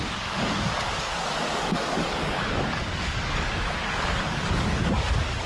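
Wind buffeting the microphone in gusts over a steady hiss of shallow sea water, with one sharp click about one and a half seconds in.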